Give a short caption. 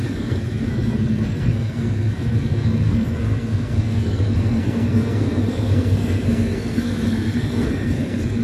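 Freight train cars (double-stack container well cars) rolling past on steel rails, a steady heavy rumble of wheels on track.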